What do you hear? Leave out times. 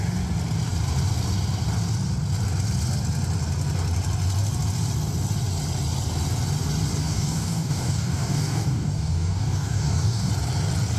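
Many demolition-derby cars' engines running and revving together in a steady, loud din.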